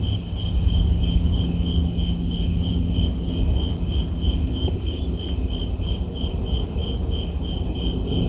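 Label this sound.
cricket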